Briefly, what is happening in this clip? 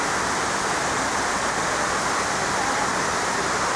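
Steady rushing of water falling down the walls of the 9/11 Memorial's reflecting pool, a large man-made waterfall.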